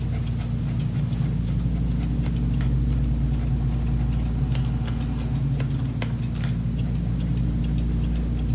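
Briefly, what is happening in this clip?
Grooming scissors snipping through a West Highland White Terrier's coat in quick runs of crisp metallic snips, over a steady low hum.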